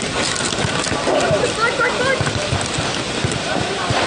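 Nohejbal (footnet) rally on a clay court: irregular dull knocks of the ball being kicked, headed and bouncing, with players' footsteps on the clay. The sharpest knock comes about a second in.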